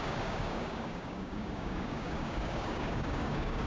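A soft, even rushing noise that fades a little and then swells back near the end.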